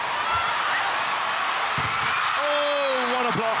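Indoor arena crowd noise during a volleyball rally, with a few sharp smacks of the ball being hit. Near the end a drawn-out vocal "oh" rises over the crowd as the attack is blocked.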